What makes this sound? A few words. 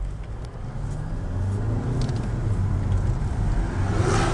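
car engine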